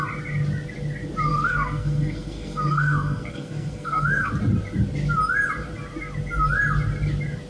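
An animal calling over and over, about once a second, each call a short rise and fall in pitch, over a faint low hum.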